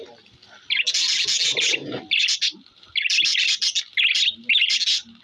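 Caged budgerigars chattering in several bursts of shrill chirps, with short pauses between them.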